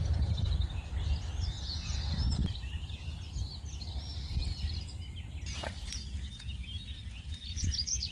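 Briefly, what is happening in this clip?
Small birds chirping over a steady low rumble of wind on the microphone.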